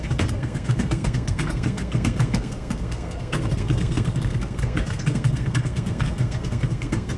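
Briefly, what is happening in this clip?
Fast typing on a laptop keyboard.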